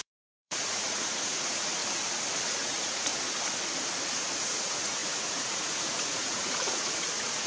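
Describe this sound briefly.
A shallow stream rushing steadily over rocks.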